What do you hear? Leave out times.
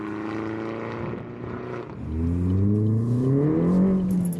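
2012 Chevrolet Sonic's 1.4-litre turbocharged four-cylinder through a ZZP cat-back exhaust with no muffler, heard at the tailpipe under load. It pulls hard through three gears, the pitch climbing and dropping at each upshift, eases off to a lighter cruise.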